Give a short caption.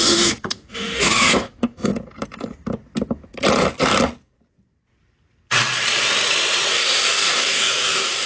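A cordless drill drilling through a steel L bracket into wood in short stop-start bursts.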